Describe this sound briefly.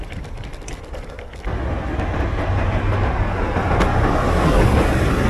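A bicycle rolling over brick paving stones: a low rumble with scattered small clicks and rattles.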